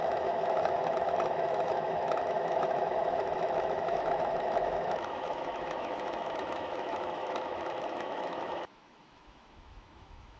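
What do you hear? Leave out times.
Water gushing into a concrete channel.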